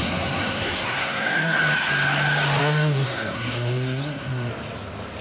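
Diesel drag truck launching and accelerating hard down the strip, its engine pitch stepping through the gears while a high whine climbs sharply in pitch. The sound is loudest about one to three seconds in, then fades as the truck pulls away.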